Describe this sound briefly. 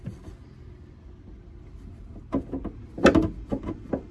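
Irregular clatter and knocks of hand work.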